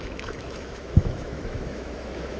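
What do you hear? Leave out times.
Shallow river running steadily over a rocky bed.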